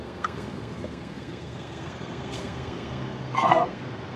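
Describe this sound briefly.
Sensor microwave oven.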